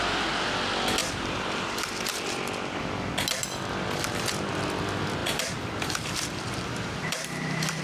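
Spring-powered airsoft pump-action shotgun being cocked and fired again and again: about a dozen sharp clicks and snaps, several in close pairs.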